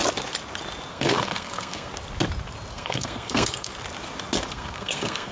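Tree-climbing spurs jabbing into the bark of a tree trunk as a climber steps up it: about seven sharp wooden knocks, roughly a second apart and irregular.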